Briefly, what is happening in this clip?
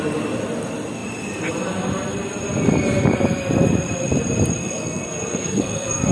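Electric commuter train (KRL) running on the nearby rail line: a steady high whine over a low rumble.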